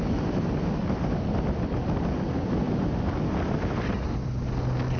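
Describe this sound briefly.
Motorcycle engine running under way in a road tunnel, with heavy wind noise on the microphone.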